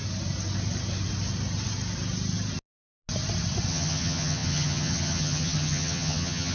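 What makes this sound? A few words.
ambient noise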